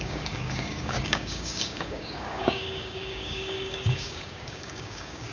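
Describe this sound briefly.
Water poured from a plastic bottle onto shredded spiny gourd in a plastic colander bowl, running through the strips.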